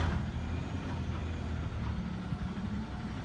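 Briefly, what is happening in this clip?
CNG Autocar garbage truck with a Curotto-Can arm.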